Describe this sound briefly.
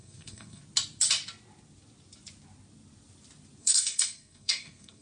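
Spanner working the nuts on the bolt assemblies of a steel stand's tilt adjuster: irregular metallic clicks and clinks in small clusters.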